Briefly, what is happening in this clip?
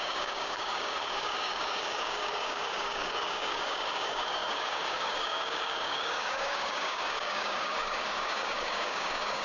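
Electric drivetrain of a Traxxas TRX-4 scale crawler under load while towing two toy RC trucks.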